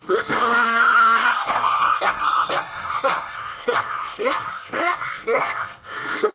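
A voice screaming in a string of short, rising cries, about two a second, that cuts off abruptly near the end.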